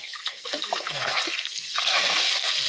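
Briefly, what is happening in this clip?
Water splashing and dripping as a puppy is washed in a ditch with water from a bowl.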